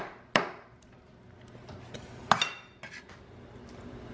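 A cleaver chops cooked chicken on a wooden cutting board, two quick strokes at the start. About two seconds in comes a sharper metal clink with a short ring, then a few lighter clicks, as the cleaver scrapes the chopped chicken onto a plate.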